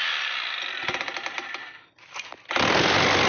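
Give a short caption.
Bitec HBM-50 electric demolition hammer (jackhammer) breaking concrete with its chisel bit.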